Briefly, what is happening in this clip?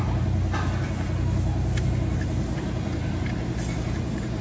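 Steady low mechanical rumble of an engine or motor running, with a few light clicks.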